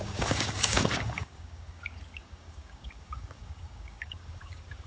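Footsteps crunching through dry grass and straw. About one and a half seconds in they cut off suddenly, leaving a faint creek trickling with scattered small drips.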